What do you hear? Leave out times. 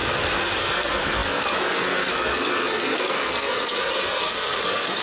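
G-scale model passenger train rolling along floor track, its wheels clicking rapidly and regularly over the rail joints as the locomotive and cars pass.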